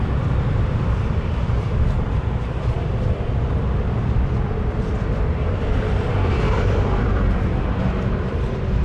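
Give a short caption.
Steady low rumble of street traffic.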